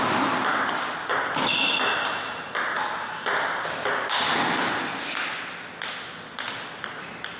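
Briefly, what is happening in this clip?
Table tennis rally.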